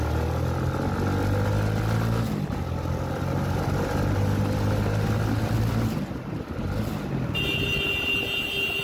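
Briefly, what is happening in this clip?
Motor scooter engine running under way, its pitch rising and falling as the rider speeds up and eases off.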